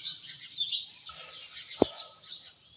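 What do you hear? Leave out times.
Small birds chirping constantly, many short overlapping chirps.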